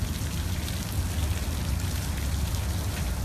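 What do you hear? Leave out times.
Water sprinkler spraying, its droplets pattering steadily on the ground, over a steady low rumble.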